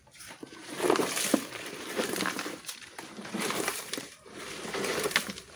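Hard plastic wheels of a child's ride-on toy motorcycle rolling and scraping over gravelly dirt, an uneven crunching that comes and goes as the boy pushes it along with his feet.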